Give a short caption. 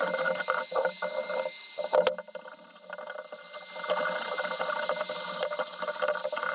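Shop vacuum running with a steady high whine as its hose is held to the metal wrench handle.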